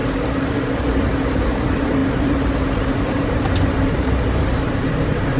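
Steady low electrical or fan hum with faint hiss: room tone. There is one faint click about three and a half seconds in.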